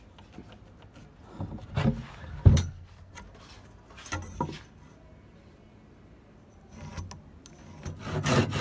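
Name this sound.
handsaw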